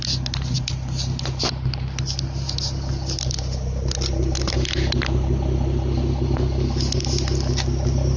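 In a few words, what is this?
car exhaust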